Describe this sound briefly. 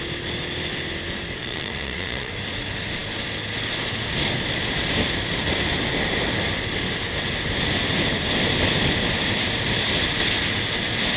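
Steady rush of wind and road noise on a vehicle-mounted action camera's microphone while travelling.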